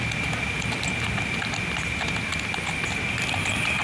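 Baby monkey suckling milk from a feeding bottle's teat: irregular clicks and smacks of its mouth and tongue on the teat.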